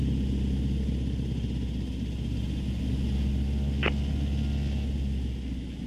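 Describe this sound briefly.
Cessna 150's four-cylinder Continental O-200 engine running steadily at low power in the cockpit as the plane taxis on the runway.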